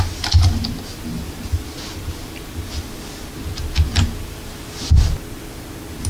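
Computer keyboard keys being pressed, a few clacks at a time in scattered clusters, with one heavier thump of a key or the desk near the end.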